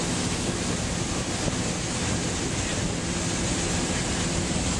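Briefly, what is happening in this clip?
Wakeboard towboat under way: its engine drones steadily under the rush of the churning wake, with wind buffeting the microphone.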